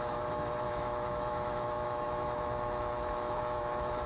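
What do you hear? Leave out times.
Small moped engine running steadily under way.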